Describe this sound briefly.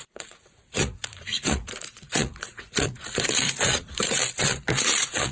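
Hands working slime, with crackling and popping from trapped air. A pink slime is kneaded with dense crackling.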